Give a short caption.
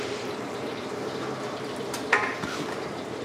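Metal spatula stirring a giant steel wok of vegetables and shredded chicken, scraping and knocking against the pan in about five sharp clanks, over a steady background rush.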